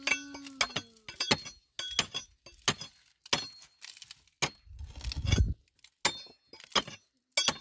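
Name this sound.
pickaxe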